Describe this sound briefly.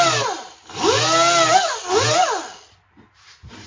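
Handheld power grinder dressing the edge of a fresh weld, run in short trigger bursts.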